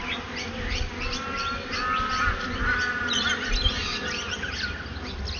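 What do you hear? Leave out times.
Honeybees buzzing around the hive entrance with a faint, steady hum, while small birds chirp and sing throughout.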